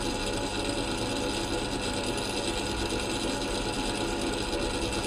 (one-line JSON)
{"title": "Lörick, Düsseldorf, Deutschland - Düsseldorf, Wevelinghoferstr, kybernetic art objects", "date": "2015-04-25 21:29:00", "description": "The sound of kybernetic op art objects of the private collection of Lutz Dresen. Here no.04 another small box here with a rotating fine line geometric form illumintaed with black light.\nsoundmap nrw - topographic field recordings, social ambiences and art places", "latitude": "51.25", "longitude": "6.73", "altitude": "36", "timezone": "Europe/Berlin"}